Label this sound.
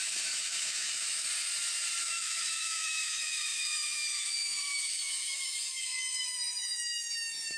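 washing machine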